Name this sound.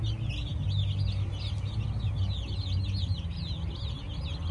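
chick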